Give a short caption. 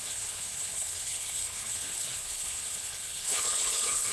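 Soy sauce and oyster sauce sizzling in hot oil in a wok while a metal spatula stirs and scrapes the pan.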